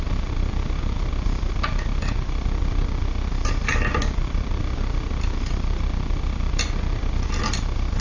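Scattered light clicks and scrapes as a loom pick strikes and slides against the metal pins of a wooden nail loom while lifting yarn loops over them, over a steady low background hum.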